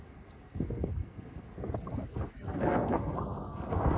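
Wind rumbling on a phone's microphone: irregular gusts from about a second in, building to a louder, steadier rush near the end.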